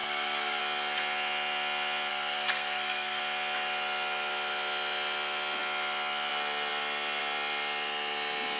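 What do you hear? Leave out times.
Small Harbor Freight kit air compressor running steadily.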